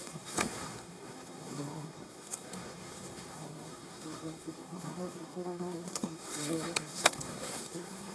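Flying insects buzzing close by, a wavering drone that rises and fades as they circle. A few sharp clicks and a brief scrape come from hands digging in stony soil.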